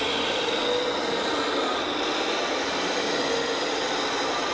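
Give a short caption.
Steady whine of small electric motors from radio-controlled model vehicles driving on a track, with faint wavering tones over a constant din.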